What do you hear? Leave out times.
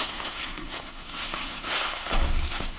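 Plastic bubble wrap crinkling and crackling as it is slit with a knife, torn open and pulled away from a box by hand, with a few dull thumps of handling.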